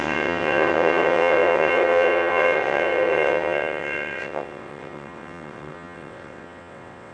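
A diesel locomotive's air horn blows a loud, steady multi-note chord as a train passes and cuts off sharply about four seconds in. The train's running noise carries on more quietly, and the horn sounds again, fainter, near the end.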